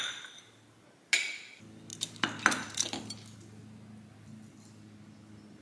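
A glass coffee mug clinking sharply twice against a ceramic saucer, each strike ringing briefly, then a quick run of lighter clicks and knocks as the mug is set down on its saucer on a table.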